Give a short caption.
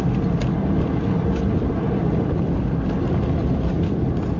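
Steady low rumble of a moving car: road and engine noise.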